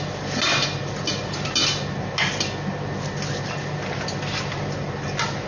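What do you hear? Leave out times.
A few sharp clinks and knocks against a stainless steel bowl as a whole fish is handled and rubbed with salt.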